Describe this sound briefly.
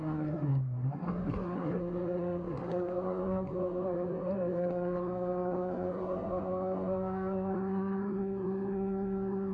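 Race car engine heard from inside the cabin, pulling hard with its pitch climbing slowly and steadily.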